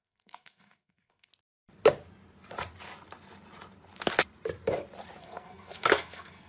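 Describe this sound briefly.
Hands squeezing, poking and kneading slime, making quick sticky pops, crackles and squelches. These come in dense runs.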